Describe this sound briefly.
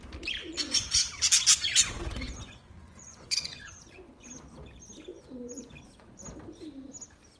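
A flock of budgerigars chattering and chirping, with several loud bursts of wing flapping.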